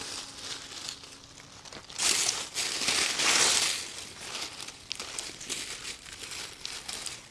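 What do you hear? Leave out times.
Dry fallen leaves crackling and rustling as hands dig into the forest floor and pull up ramps.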